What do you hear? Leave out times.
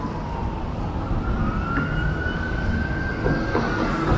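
Emergency vehicle siren wailing.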